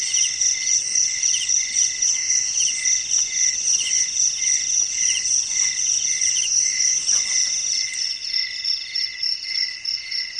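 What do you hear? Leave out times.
A chorus of night insects, crickets among them, chirping steadily in several overlapping pitches with an even, pulsing rhythm.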